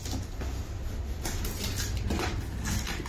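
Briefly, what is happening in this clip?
Packing tape on a cardboard shipping box being slit with a knife and pulled away, an irregular scraping and crackling of tape and cardboard.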